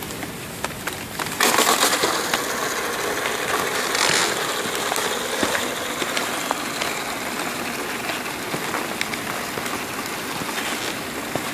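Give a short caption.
A rubber-band-powered indoor model plane's propeller whirring softly as the spent plane sits on a gym floor.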